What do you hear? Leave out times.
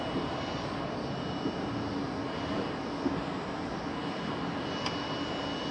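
Steady hum and mechanical noise of an R32 subway car, heard at its front window.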